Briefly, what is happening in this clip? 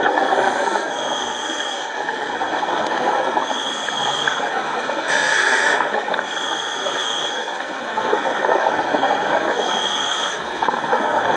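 Scuba divers' regulator breathing heard underwater: steady gurgling exhaust bubbles.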